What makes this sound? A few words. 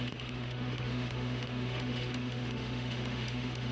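welding arc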